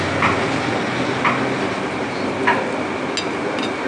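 A metal spoon scooping thick halwa out of an aluminium cooking pot onto a plate, giving about four short clicks and knocks against the pot and plate, over a steady background noise.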